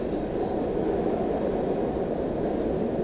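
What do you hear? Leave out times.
MBTA Orange Line Hawker Siddeley 01200-series subway train running on the rails, a loud, steady rumble of wheels and running gear.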